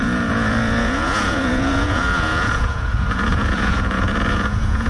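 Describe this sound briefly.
Kawasaki KDX 220 two-stroke dirt bike engine revving up and falling back again and again as the bike is ridden hard along a rough trail, with a steady low rumble underneath.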